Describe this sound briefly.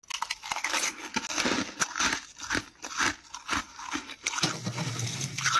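Dry, flaky freezer frost crunching close to the microphone: a dense, continuous run of crisp crackles and crunches.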